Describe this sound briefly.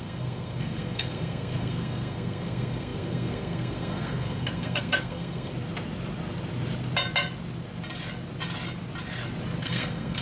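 A steel spatula scrapes and clacks against a large flat iron tawa as pav bhaji is mashed and spread, with the bhaji sizzling on the hot plate. The strikes come in short runs.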